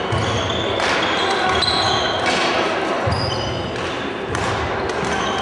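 Badminton hall during play: sharp knocks of rackets striking shuttlecocks, brief high squeaks of sneakers on the wooden court floor, and low thuds of footsteps, over a din of indistinct voices echoing in the big hall.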